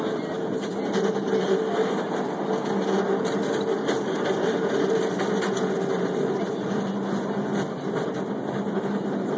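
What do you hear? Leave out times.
San Francisco cable car running along its rails: a steady rumble of the wheels and the underground haul cable, with a constant low hum throughout.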